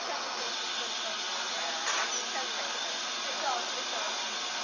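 Steady hiss of steam escaping by the cylinders of the Peppercorn A1 Pacific steam locomotive 60163 Tornado as it stands still. A single sharp click about two seconds in.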